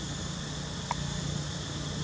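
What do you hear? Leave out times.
Forest ambience: a steady high-pitched drone of insects under a low engine hum.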